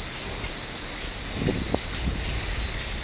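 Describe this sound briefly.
Steady, high-pitched chorus of evening insects, with low rumbling swells coming and going underneath.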